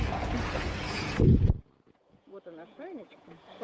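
Polar bear pool water splashing and sloshing under wind noise on the microphone, broken by two loud thumps about one and a half seconds in. Then the sound cuts out almost completely, leaving only faint distant voices.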